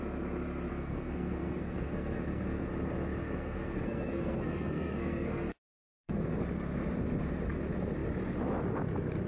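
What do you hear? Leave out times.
Motorcycle engine running steadily while riding along, with wind buffeting the microphone.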